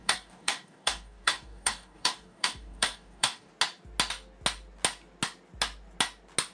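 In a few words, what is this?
hammer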